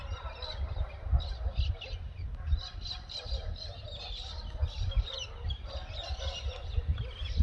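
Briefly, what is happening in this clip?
Outdoor ambience of birds chirping and calling irregularly, over a gusty low rumble of wind on the microphone.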